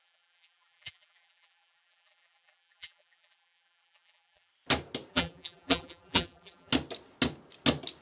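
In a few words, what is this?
screwdriver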